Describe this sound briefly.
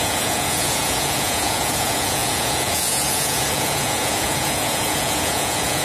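Vertical form-fill-seal packaging machine running steadily while it fills and seals 2.5 kg bags of condensed milk.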